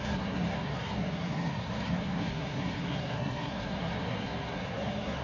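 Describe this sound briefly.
Sawmill engine running steadily.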